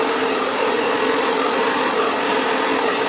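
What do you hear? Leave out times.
Hair dryer running steadily on high speed with cool air: an even motor hum and rush of air, held close over wet acrylic paint as it blows the puddle outward.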